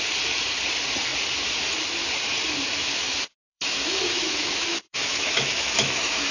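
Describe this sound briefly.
Food sizzling steadily in hot frying pans, including steaks frying in butter in a cast-iron skillet, heard in several short clips cut apart by brief silences.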